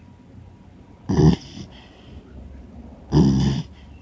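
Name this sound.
dog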